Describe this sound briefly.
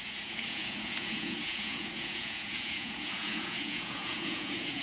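Night-time outdoor ambience: a steady high hiss of insects with faint regular chirps, over a low steady rumble.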